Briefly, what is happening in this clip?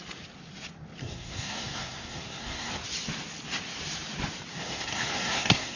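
Sleeping bag fabric rustling as it is handled and pulled about.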